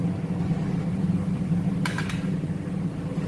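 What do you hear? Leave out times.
Spatula stirring chopped tomatoes into a masala paste in a kadhai.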